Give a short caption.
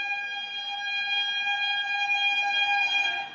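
Express train locomotive's air horn sounding two long blasts.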